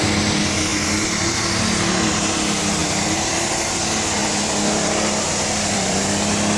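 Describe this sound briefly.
Pro Stock pulling tractor's turbocharged diesel engine running flat out under load as it pulls the sled, loud and steady.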